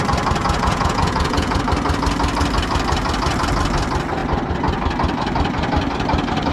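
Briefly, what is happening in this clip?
Small engine on a sugarcane juice cart running steadily, driving the crusher's rollers as juice is pressed out.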